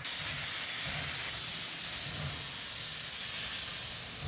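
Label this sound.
steam locomotive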